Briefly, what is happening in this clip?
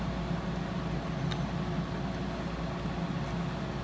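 Steady low mechanical hum in the room.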